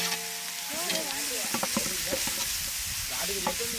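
Sliced onions, green chillies and ginger-garlic paste sizzling in hot oil in a large aluminium pot, stirred with a perforated metal ladle that scrapes and clicks against the pot's floor and sides. The sizzle is a steady hiss throughout.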